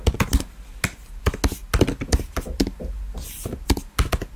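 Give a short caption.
Typing on a computer keyboard.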